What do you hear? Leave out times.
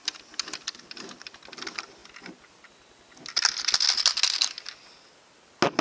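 Plastic LEGO bricks clicking and rattling as hands work a homemade LEGO candy machine's coin mechanism.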